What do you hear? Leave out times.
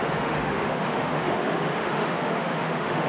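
Steady hiss of light water lapping along a rocky shoreline.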